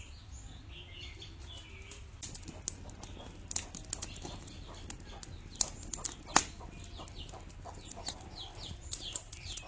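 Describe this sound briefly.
Dry sticks snapping and rustling as they are broken by hand and pushed into a stick fire that crackles under an iron wok, giving many sharp, irregular cracks.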